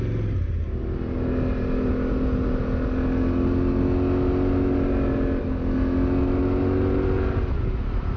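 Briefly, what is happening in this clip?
Motorcycle engine heard from the rider's seat with heavy wind rush.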